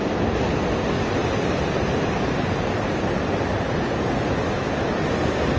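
Rough Atlantic sea: a steady rush of surf breaking over a rocky shore.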